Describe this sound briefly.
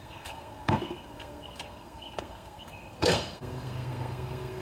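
Basketball bouncing on a concrete driveway and striking the rim and backboard: a run of sharp, irregular thuds.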